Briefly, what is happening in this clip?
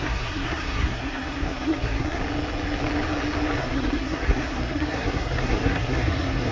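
Mountain bike rolling down a gravel track: tyres crunching and rattling over loose stones, with a steady hum throughout.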